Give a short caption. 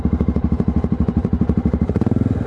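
Honda FMX 650's single-cylinder engine idling through a LeoVince X3 aftermarket silencer with a steady, even pulse.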